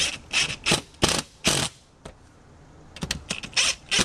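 Cordless driver running in short, sharp bursts as it drives exterior screws through a hose bib's mounting block into the siding. There is a short pause in the middle, then a few more bursts near the end as the screws seat.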